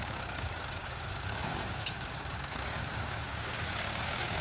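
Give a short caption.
Several diesel farm tractor engines running under load as they drag soil scrapers through loose sand.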